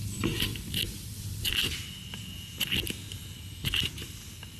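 Footsteps crunching through dry fallen leaves, about five steps roughly a second apart.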